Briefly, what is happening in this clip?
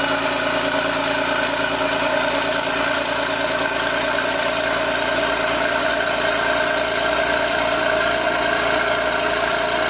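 2011 Porsche 997.2 Turbo S's 3.8-litre twin-turbo flat-six idling steadily at the exhaust, freshly started from cold.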